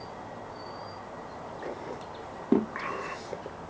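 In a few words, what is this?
drinking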